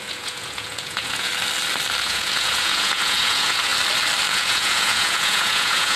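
Hot oil sizzling in a kadai of frying onions and green chillies. About a second in, as soaked split lentils are tipped into the oil, the sizzle turns louder and denser and stays that way.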